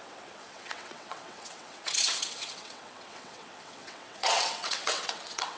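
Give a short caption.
Toy blocks knocking and clattering against a plastic shape-sorter toy, in scattered clusters of sharp clicks and knocks.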